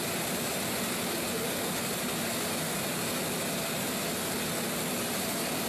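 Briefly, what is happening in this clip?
Pressurised paraffin blowlamps burning with a steady, loud rushing noise as they heat the cylinder heads of a Gardner hot-bulb oil engine before it is started.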